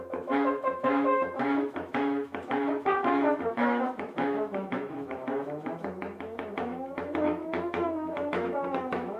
private concert, nov 23, 2007 - Köln, private concert, nov 23, 2007
excerpt from a private concert. playing: dirk raulf, sax - thomas heberer, tp - matthias muche, trb
Cologne, Germany, 29 May 2008